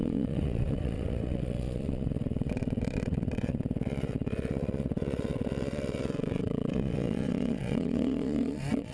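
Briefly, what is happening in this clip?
Off-road motocross bike engine running hard on a dirt track, heard from the rider's helmet. The revs rise and fall through the corners.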